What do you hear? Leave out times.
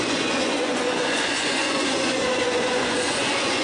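Double-stack intermodal freight cars rolling past close by: steel wheels running and clattering on the rails with a steady squealing tone from the wheels.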